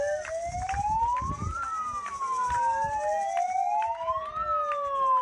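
A siren wailing in slow up-and-down sweeps, rising for about two seconds and falling more slowly, with a second sweep overlapping the first. Scattered sharp claps sound through it.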